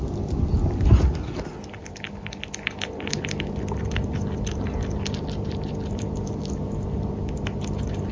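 A Siberian chipmunk chewing soft small-animal jelly, a quick run of fine, wet, smacking clicks, close up. There is a soft low thump about a second in.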